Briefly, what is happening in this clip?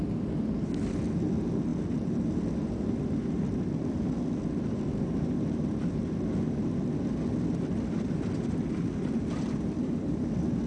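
Jet airliner engines at takeoff power, heard from inside the cabin: a loud, steady, deep rumble through the takeoff roll and climb-out.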